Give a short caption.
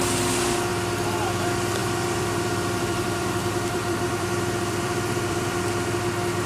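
An engine idling steadily: a constant hum with a fixed pitch that does not rise or fall.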